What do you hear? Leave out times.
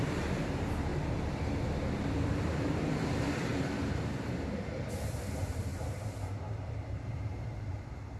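Passenger train passing along the station platform.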